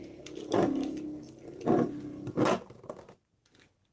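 A Beyblade spinning top whirring steadily in a plastic stadium, with three sharp knocks; it all stops about three seconds in.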